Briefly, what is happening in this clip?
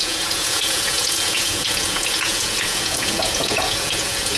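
Meat-stuffed egg halves coated in beaten egg frying in hot oil: a steady sizzle with many small crackles and pops scattered through it.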